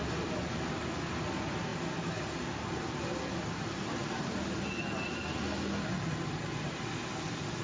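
Steady roadside street noise of traffic and voices, with a thin egg gravy bubbling on a large hot iron griddle.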